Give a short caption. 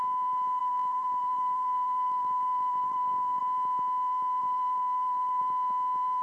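Continuous 1 kHz television test tone, held at one steady pitch without a break, over faint hiss.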